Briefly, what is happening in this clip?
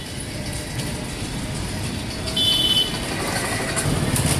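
Street traffic noise with several short, high two-tone beeps.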